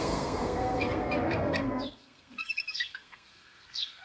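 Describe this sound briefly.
A steady hiss.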